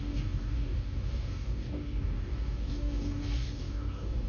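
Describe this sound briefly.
Diesel engine of construction plant running steadily, heard from inside a machine's cab, with a faint higher whine coming and going.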